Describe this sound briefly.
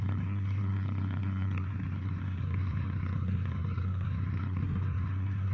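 Triumph motorcycle engine running steadily at road speed, heard from on the bike.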